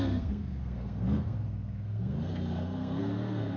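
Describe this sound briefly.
Off-road race vehicles' engines revving hard as they power along a dirt course. The pitch climbs and drops again and again through gear changes, over several separate passes.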